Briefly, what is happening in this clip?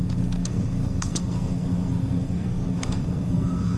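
Irregular clicking of a computer keyboard and mouse as drawing commands are entered, over a steady low hum.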